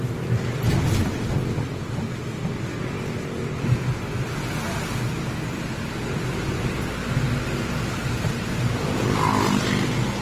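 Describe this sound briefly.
Truck engine and road noise, heard from inside the cab while driving.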